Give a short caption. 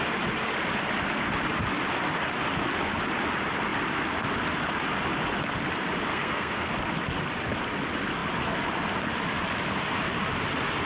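Rushing mountain stream.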